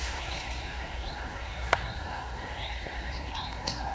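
A bird calling a short rising note over and over, roughly once every 0.7 seconds, with a few quicker, higher chirps near the end. A single sharp click about two seconds in is the loudest sound.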